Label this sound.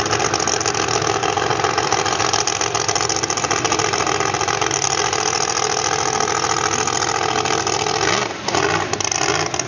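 race car engine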